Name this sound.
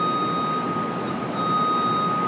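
warning beeper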